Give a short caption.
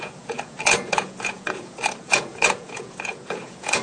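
Combination dial of a Mosler MRK-302 safe lock being turned by hand, giving a run of sharp, irregular metallic clicks with a faint ring, a few of them much louder than the rest.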